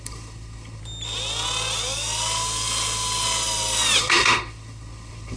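Cordless drill-driver driving a screw into wood. The motor whine rises in pitch as the trigger is squeezed, runs steadily for about three seconds, then winds down. Two sharp loud clicks follow just after it stops.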